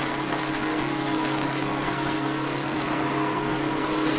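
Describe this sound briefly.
Steady machine hum of kitchen equipment.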